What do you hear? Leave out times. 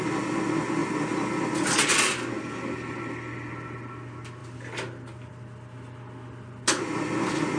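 Hobart H600 60-quart commercial planetary mixer running.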